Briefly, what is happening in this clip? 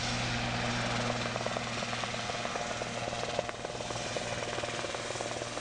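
Sikorsky S-61 helicopter, its twin turboshaft engines and main rotor running steadily and loudly, as it flies in and hovers low over water.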